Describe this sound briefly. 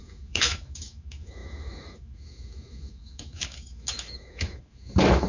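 Screwdriver pressing a drilled-out rivet out of an aluminium heat sink on a lamp ballast circuit board.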